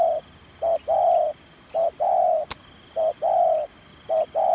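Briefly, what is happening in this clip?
A spotted dove cooing.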